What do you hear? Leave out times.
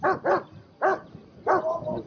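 German shepherd dog barking.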